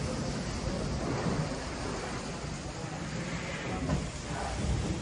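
1812 Boulton & Watt steam beam engine running as it pumps water: a steady hiss of steam over a low rumble of the machinery.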